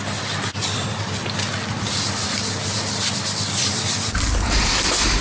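Cloth wiping over a surfboard's surface, faint rubbing strokes as it is cleaned before painting. About four seconds in, the sound changes to a louder low rumble with a few brief handling noises.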